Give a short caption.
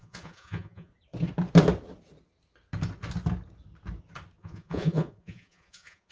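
Hand tools (wire cutters and a screwdriver) clicking and knocking against a toy blaster's plastic parts.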